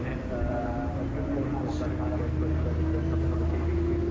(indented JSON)
{
  "title": "Silverstone Circuit, Towcester, UK - World Superbikes 2004 ... superbikes ...",
  "date": "2004-06-12 11:30:00",
  "description": "World Superbikes 2004 ... Qualifying ... part two ... one point stereo mic to minidisk ...",
  "latitude": "52.07",
  "longitude": "-1.02",
  "altitude": "152",
  "timezone": "GMT+1"
}